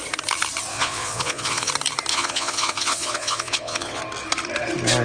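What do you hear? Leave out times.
An aerosol spray-paint can spraying black paint onto a plastic motorcycle tail fairing.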